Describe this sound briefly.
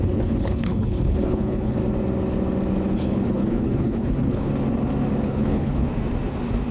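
BMW 525i E34's 2.5-litre 24-valve straight-six (M50B25TU) heard from inside the cabin under way, over tyre and road noise.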